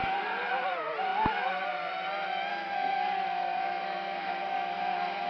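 FPV quadcopter's electric motors and propellers whining in flight, the pitch dipping and wobbling with a throttle change about a second in, then holding steady. A few short ticks come early on and near one and a half seconds in.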